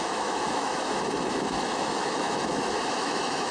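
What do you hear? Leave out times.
Fountain jets falling into the basin: a steady rush of splashing water.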